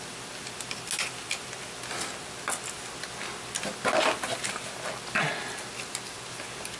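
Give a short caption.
Irregular small clicks and taps of an iPhone 6s logic board and its parts being handled and fitted back into the phone's housing, a dozen or so scattered over the stretch with quiet gaps between.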